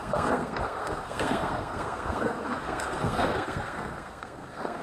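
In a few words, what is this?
kayak paddle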